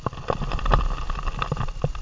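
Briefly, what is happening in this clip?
Handling noise from an action camera strapped to a running dog's vest.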